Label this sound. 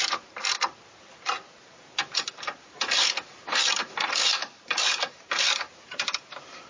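ratchet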